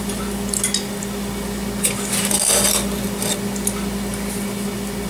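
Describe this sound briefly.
A few scattered knocks and clinks as a tumbler is dipped into a bowl of sugar and pressed onto cookie dough on a metal baking sheet.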